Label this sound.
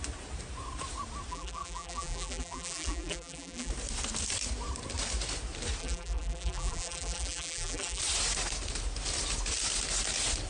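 leaves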